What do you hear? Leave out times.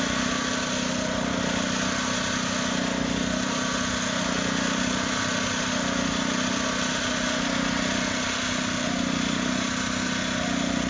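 Small gasoline engine running steadily at an even idle.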